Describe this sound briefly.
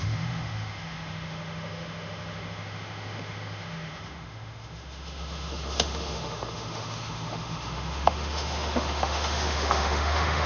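Truck engine running, heard from inside the cab as a steady low hum.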